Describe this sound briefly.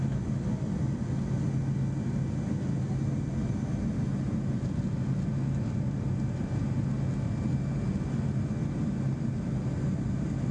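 Steady engine and airflow noise inside the cabin of a Boeing 737-200 climbing after takeoff, its Pratt & Whitney JT8D turbofans running under power. It is a deep, even rumble with a faint, thin high whine over it, unchanging throughout.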